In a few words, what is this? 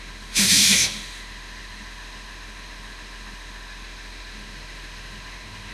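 garbage truck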